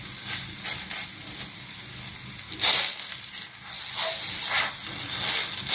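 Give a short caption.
A thin patishapta crepe sizzling faintly in a non-stick frying pan.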